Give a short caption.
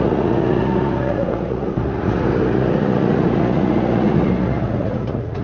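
Scania 144L 530's V8 diesel with an open-pipe (straight-piped) exhaust, heard from the cab while driving.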